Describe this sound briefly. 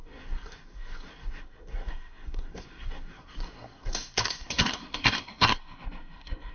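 Footsteps and gear rustling of an airsoft player moving on foot, in a steady thudding rhythm.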